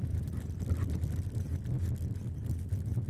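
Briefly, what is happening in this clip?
Car driving on a dirt and gravel road, heard from inside the cabin: a steady low rumble of engine and tyres on the loose surface.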